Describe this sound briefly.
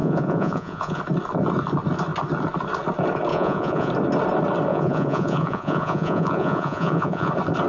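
Old camcorder footage of a horseback ride playing through a television speaker and re-recorded: a loud, steady rushing noise with scattered faint clicks.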